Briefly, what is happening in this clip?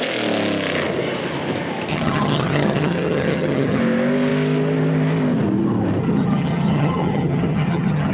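Mega truck engine racing hard, revs climbing and dropping again and again as it throttles and shifts.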